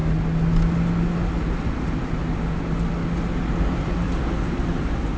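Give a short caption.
Car engine and road noise heard from inside the cabin while driving down a winding road.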